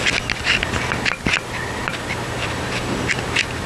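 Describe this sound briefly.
Rubber bands being stretched and placed on the pegs of a plastic rubber-band loom: irregular sharp clicks and snaps, some in quick pairs.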